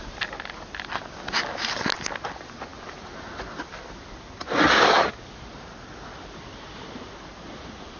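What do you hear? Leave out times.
Stones and a plastic recovery traction board being shifted by hand on soft ground under a van's front wheel.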